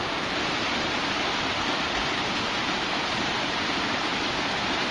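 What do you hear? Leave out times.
Small waterfall cascading over rock ledges: a steady, even rush of falling water.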